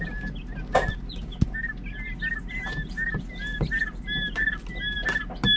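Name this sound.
quail chick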